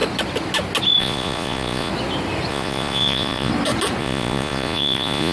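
A few short, high chirps, spaced a second or two apart, over steady low background noise, with a few faint clicks early on and about three and a half seconds in.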